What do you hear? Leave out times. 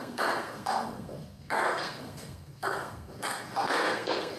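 Table tennis rally.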